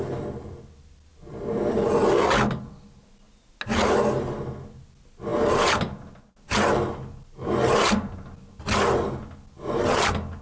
Sound effects > Objects / House appliances
Plastic sliding/scraping along a metal shelf, the hollow metal creates reverb